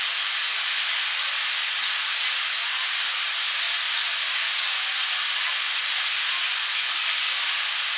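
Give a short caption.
Park fountain's water jet falling and splashing into its basin: a steady, even rush of water.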